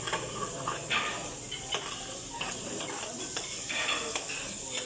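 Food sizzling in a pan at a buffet cooking station: a steady hiss, with scattered light clinks of utensils and dishes.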